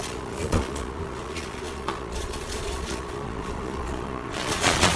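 Polystyrene packing peanuts rustling as they are scooped by hand out of a cardboard box into a plastic carrier bag, with scattered small clicks and a louder burst of rustling near the end.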